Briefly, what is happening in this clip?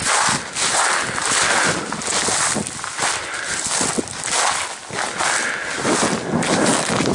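Footsteps walking through dry bog grass and low brush: an irregular run of rustling, crunching steps.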